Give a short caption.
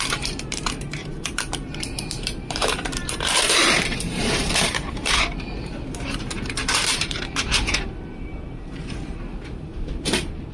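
Clear plastic protective film on a graphics card's shroud and backplate crinkling and crackling as it is handled and peeled off, in irregular bursts of sharp clicks and rustles.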